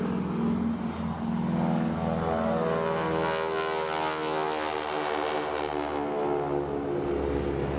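Formation of North American SNJ-2 Texan trainers flying low overhead, their radial engines and propellers droning. The pitch falls as they pass, loudest about halfway through.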